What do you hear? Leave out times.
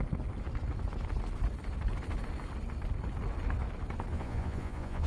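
Mountain bike rolling downhill on a dirt singletrack: steady wind noise on the microphone with tyre noise, and scattered rattles and clicks from the bike over the bumps.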